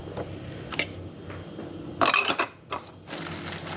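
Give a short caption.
Cling film rustling and crinkling as it is handled.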